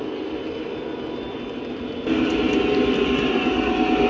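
Lionel O gauge model train running on three-rail track: a steady rolling rumble as freight cars pass. About two seconds in it steps suddenly louder and keeps growing toward the end as the Lionel F40PH locomotive approaches.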